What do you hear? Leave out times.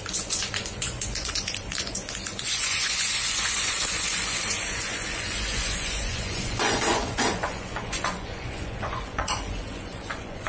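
Scattered clicks and crackles.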